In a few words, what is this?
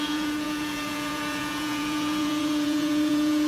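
CNC saw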